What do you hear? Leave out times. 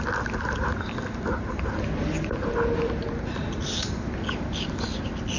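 Baby macaque chewing and biting a piece of fruit.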